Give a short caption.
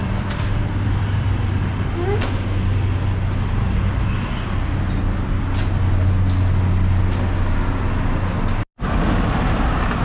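Street traffic: a steady low engine hum from road vehicles runs under the scene.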